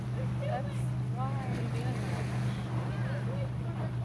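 Steady low engine drone from a motorboat out on the water, holding one pitch, with faint distant voices of children over it.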